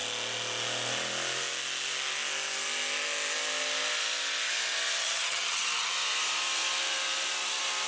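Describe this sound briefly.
Naturally aspirated engine of a super modified four-wheel-drive pulling truck running flat out while it pulls a sled. Its pitch climbs steadily as the truck gains speed down the track.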